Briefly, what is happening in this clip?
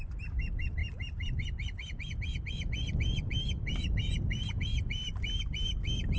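Juvenile osprey calling.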